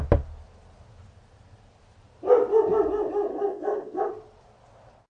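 Three quick knocks, then a dog barking in a pulsing run of about two seconds.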